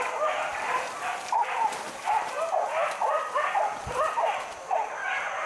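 Leashed hunting dogs yelping and whining, a rapid string of short high-pitched yips.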